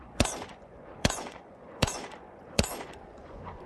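Four 9mm pistol shots from a Glock 17 Gen5 MOS, fired at a steady pace of about one every 0.8 seconds, each a sharp crack with a short echo trailing after.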